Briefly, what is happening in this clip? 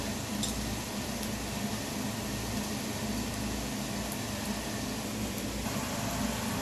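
Eel fillets and a tin dish of garlic in oil sizzling on a charcoal grill.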